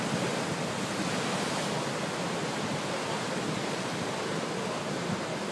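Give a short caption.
Ocean surf breaking and washing over rocks: a steady rush of white water.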